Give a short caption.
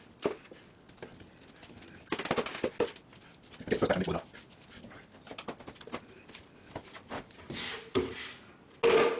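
Gloved hands scooping wet Sculptamold papier-mâché compound from a plastic tub and pressing it onto foam blocks: irregular soft handling noises and taps of the tub.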